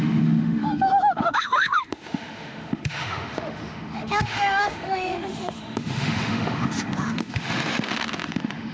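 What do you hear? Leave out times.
Fireworks display: a rapid, irregular series of sharp bangs and cracks from shells bursting, with no long gap between them.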